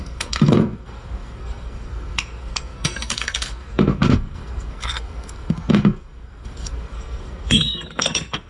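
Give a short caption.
Hand tools and small metal parts from a dismantled blower motor being handled on a metal workbench.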